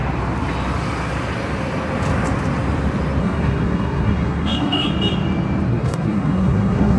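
Steady road traffic noise, with a short pulsed vehicle horn beep about four and a half seconds in.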